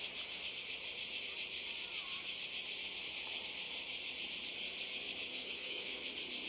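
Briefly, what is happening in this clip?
A dense chorus of cicadas shrilling in a steady, unbroken, high-pitched buzz.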